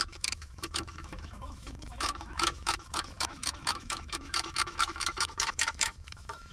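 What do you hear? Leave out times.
Hand socket ratchet clicking rapidly and evenly as bolts are run in, with a few short breaks where the strokes pause.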